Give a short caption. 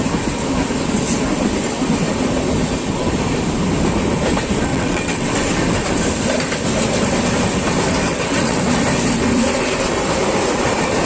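Two passenger trains running side by side at speed, an EMU local and the Ajmer–Sealdah Superfast Express's coaches: a loud, steady rumble of wheels on rail, with scattered clicks of wheels passing over rail joints.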